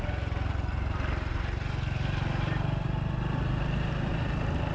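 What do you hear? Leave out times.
Steady motor-vehicle engine and road noise, as heard while riding along, with a constant low hum that does not rise or fall.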